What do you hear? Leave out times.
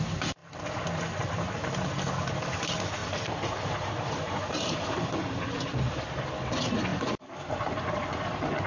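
Cooking at a stove: a large aluminium soup pot and its lid clink now and then, and a metal ladle stirs soup as it bubbles in the pot, with scattered sharp clicks of metal on metal. The sound drops out briefly several times between separate takes.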